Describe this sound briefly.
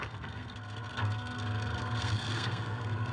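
Demolition-derby truck's engine idling steadily, heard from inside the cab.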